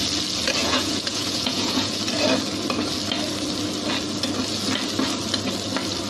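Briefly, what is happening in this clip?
Sliced onions and cumin seeds sizzling in hot oil in a steel pot.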